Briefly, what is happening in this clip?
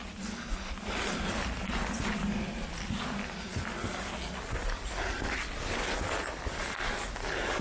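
A hiker's footsteps walking up a grassy, stony slope: soft, irregular steps, with a low rumble underneath.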